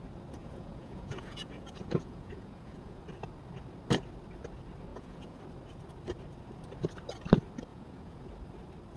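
Near-quiet room with a handful of light clicks and taps, the loudest about three-quarters of the way through, from a paintbrush and watercolour tin being handled on a wooden table.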